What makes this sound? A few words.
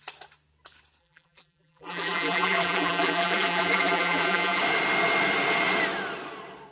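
ducted fan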